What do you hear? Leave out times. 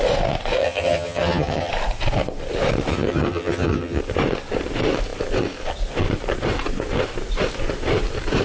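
Close-miked biting and chewing of matcha-dusted foam ice: a continuous run of quick, crisp crunches as the aerated ice is bitten and chewed.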